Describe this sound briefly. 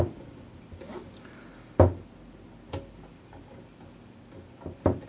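Hard plastic clicks and taps as the chrome windscreen frame of a 1/8 scale Dodge Charger R/T model is pressed into the plastic roof and snaps into place: about six separate clicks.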